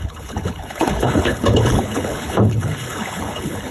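Water splashing and sloshing as a gaffed, harpooned halibut thrashes at the side of a boat, with a single sharp knock about two and a half seconds in.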